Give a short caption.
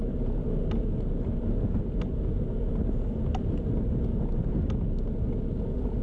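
Wind and tyre rumble from a moving bicycle on a paved path, picked up by a camera mounted on the bike: a loud, steady low rumble.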